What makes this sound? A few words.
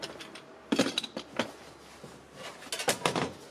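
power drill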